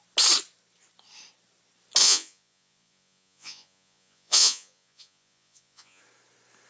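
A baby sneezing three times, about two seconds apart: short, sudden, loud sneezes.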